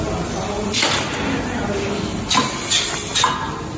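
A flexible foil-duct winding machine running with a steady low hum. Four sharp snaps stand out: one about a second in and three in quick succession between two and a half and three and a half seconds in.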